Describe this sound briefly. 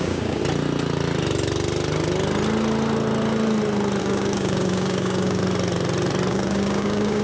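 Honda HRU 216 commercial petrol lawn mower's four-stroke engine running steadily under load while cutting long, overgrown grass, its note wavering slightly as the load changes.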